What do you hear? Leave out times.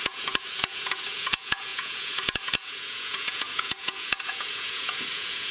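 Diced onions frying in butter in a hot electric pressure cooker pot, with a steady sizzle, as diced green bell pepper is scraped in with a metal spoon.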